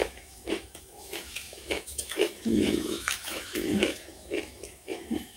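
Chewing crunchy pita chips: irregular crisp crunches and wet mouth sounds, a few every second.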